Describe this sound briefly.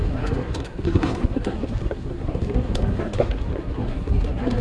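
Enduro motorcycle ridden along an off-road trail: the engine runs under heavy wind buffeting on the microphone, with frequent knocks and clatter from the rough ground.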